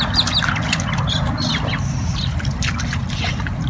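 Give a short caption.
Boxer dog splashing in a shallow puddle, water sloshing and dripping in small scattered splashes as he noses and paws in it, over a steady low rumble.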